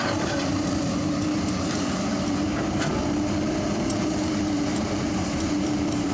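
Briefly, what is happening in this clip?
Komatsu PC200 hydraulic excavator's diesel engine running steadily under load as it digs and swings, with a few sharp knocks of dirt and stones dropping into the steel dump truck bed.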